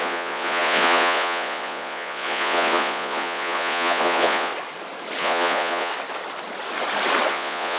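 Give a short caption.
Small waves breaking and washing up a sandy beach.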